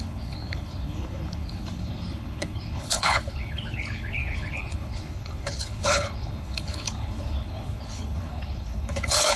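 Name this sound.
cooking utensils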